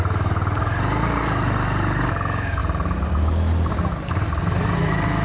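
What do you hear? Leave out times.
Motorcycle running steadily while under way, engine and road noise together.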